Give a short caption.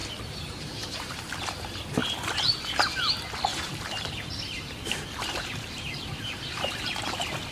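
Several birds chirping and calling in short, scattered notes, some of them quick falling whistles, over a steady background hush. Faint sloshing of legs wading through shallow, weed-covered water is heard beneath.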